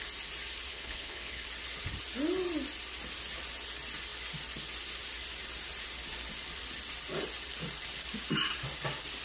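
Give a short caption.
Meat sizzling steadily on an electric tabletop grill pan.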